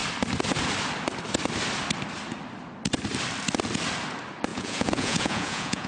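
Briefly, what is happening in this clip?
Aerial fireworks firing in a rapid, unbroken barrage.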